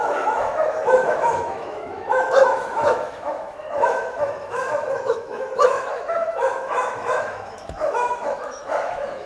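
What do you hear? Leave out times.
Many dogs barking and yelping at once from the shelter kennels, an unbroken overlapping chorus of barks.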